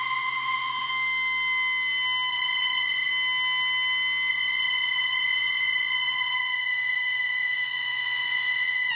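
Small 220 V AC motor siren wailing loudly at a steady pitch. Near the end the timer relay cuts its power, and the pitch slides down as the rotor spins down.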